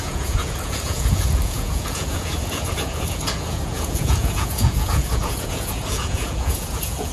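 Wolfdogs panting after running and chasing each other, with a few low thumps, the loudest about one and four and a half seconds in.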